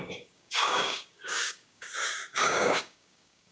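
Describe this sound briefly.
A man breathing hard with effort through a set of dumbbell lifts.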